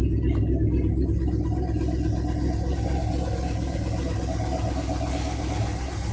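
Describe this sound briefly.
Square-body GMC C10 pickup engine idling, its exhaust running through newly fitted down pipes: a steady low exhaust note with an even pulse.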